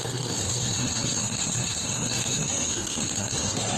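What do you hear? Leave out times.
Stick (shielded metal arc) welding arc burning on a seam of steel tank plate, crackling and sputtering steadily as the coated electrode lays a bead.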